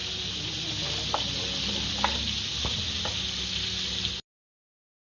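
Burger patties sizzling and frying in two pans, a steady hiss with a few light clicks. The sound cuts off suddenly to dead silence about four seconds in.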